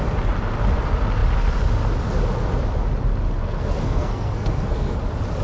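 Sea surf washing ashore in a steady, even wash, with wind rumbling on the microphone.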